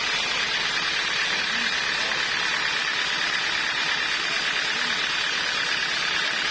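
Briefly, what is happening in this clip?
Sawmill machinery running steadily without cutting, a constant whine over a steady hiss.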